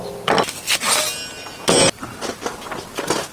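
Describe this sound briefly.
Scattered knocks, clunks and scrapes of hand tools and lumber being handled and marked.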